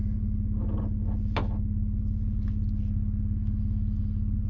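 Vehicle engine idling with a steady low hum, with faint handling rustle and one sharp click about one and a half seconds in.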